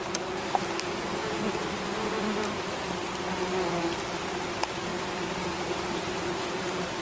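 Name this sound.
wasp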